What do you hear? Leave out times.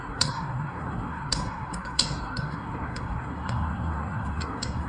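A thin knife blade scoring lines into bar soap.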